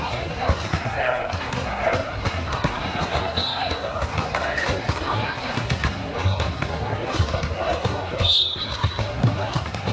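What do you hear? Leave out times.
A basketball bouncing again and again on a sports hall floor, with players' and spectators' voices echoing around the hall.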